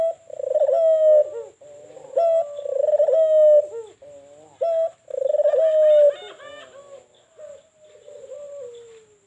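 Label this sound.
dove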